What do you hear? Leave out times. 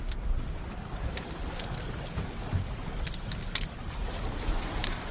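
Wind buffeting the microphone over the wash of waves against a boat's hull at sea, with a low rumble and scattered sharp clicks.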